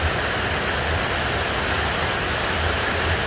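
Steady, even background noise with a low hum underneath; no distinct events stand out.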